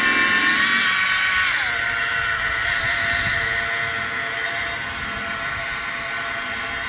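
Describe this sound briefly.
DeWalt cordless rotary polisher with a red foam finishing pad spinning up and running steadily with a high motor whine.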